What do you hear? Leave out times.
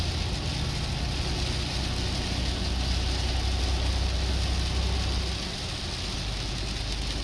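Heavy truck's diesel engine running steadily under a haze of road noise, its note shifting a few times.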